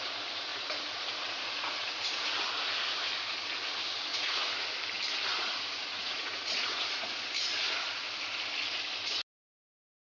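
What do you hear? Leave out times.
Chicken pieces and ground spice paste sizzling and bubbling in hot oil in an aluminium kadai, with a few short scrapes and knocks as a spatula stirs them.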